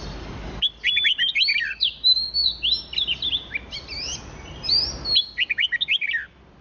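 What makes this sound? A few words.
songbird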